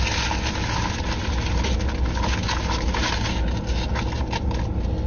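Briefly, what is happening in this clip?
Steady low hum of a car engine idling, heard from inside the cabin, with light rustling over it.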